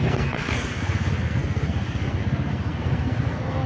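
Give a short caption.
Motor scooter engine running at a steady cruising speed.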